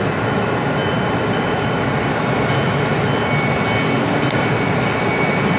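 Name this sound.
diesel locomotive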